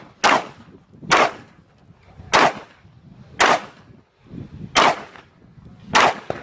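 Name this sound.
pistol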